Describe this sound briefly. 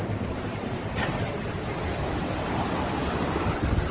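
Wind buffeting the microphone over the steady wash of sea surf, with a couple of faint knocks.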